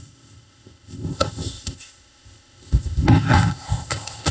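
Tubes and connectors of an embroidery frame being handled and pushed together on a wooden table: faint rubbing and scraping, then a cluster of knocks and clicks from about three seconds in.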